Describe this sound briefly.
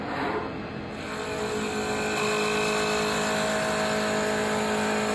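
Automatic-feeding CNC wood lathe turning a wooden blank: a steady machine hum with a few steady tones under the noise of the cutter shaving the wood. The loudness swells and drops several times as the tool works along the piece.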